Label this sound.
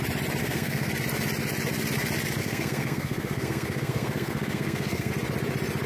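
boat motor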